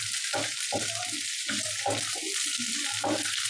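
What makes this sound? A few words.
frying food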